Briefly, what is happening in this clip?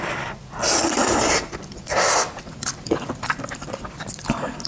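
Close-up mouth sounds of eating grilled oysters in garlic sauce: quiet chewing with a few loud, short slurps.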